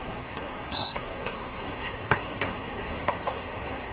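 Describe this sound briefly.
Garlic, onion and ginger sautéing in oil in a pot, a steady sizzle stirred with a spatula.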